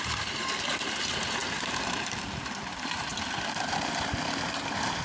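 A 12-volt battery-powered toy ATV driving across asphalt: a steady whir of its electric drive and the rumble of its hard plastic wheels on the rough pavement.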